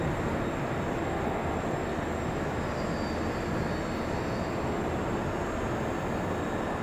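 Steady mechanical rumble of the VLT Unit Telescope 3 enclosure's drives as the dome opens, an even, unbroken noise heaviest in the bass.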